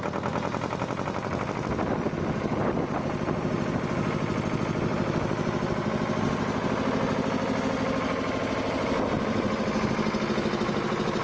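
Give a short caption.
Lister HA 19 hp air-cooled diesel engine of a mobile generator set running steadily at constant speed, with a fast, even diesel knock.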